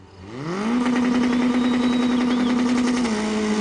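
Autocross race car engine revving up quickly and then held at high revs with a steady pitch, dropping slightly about three seconds in.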